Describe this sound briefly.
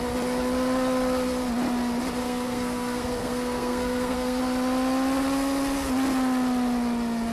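Suzuki GSR750's inline-four running through a Yoshimura R-11 exhaust under way, the engine note climbing and falling with the throttle, with several sudden drops in pitch.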